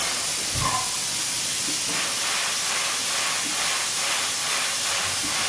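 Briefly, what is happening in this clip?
Steady hiss of a CNC machining center cutting dry under an MQL air-and-oil-mist nozzle.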